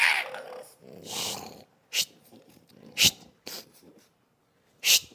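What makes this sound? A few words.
dog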